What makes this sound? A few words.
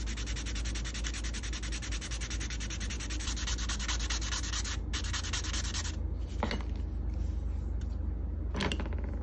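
sanding sponge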